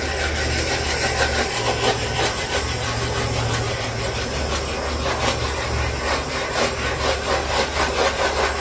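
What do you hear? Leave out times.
A handheld heat tool blowing steadily over a wet acrylic paint pour, heating the paint surface.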